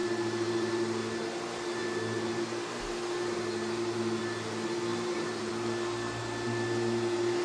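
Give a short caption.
Hoover Turbopower 3 U2880 upright vacuum cleaner running, a steady motor drone with a constant mid-pitched tone.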